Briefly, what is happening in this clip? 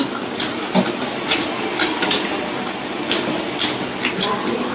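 Eating with the hands from steel plates.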